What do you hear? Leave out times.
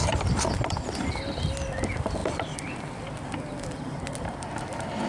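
Small fire of sticks and twigs crackling.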